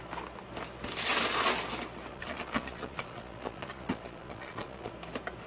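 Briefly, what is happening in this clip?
Plastic cereal-bag liner crinkling and rustling as it is handled and folded back into the box.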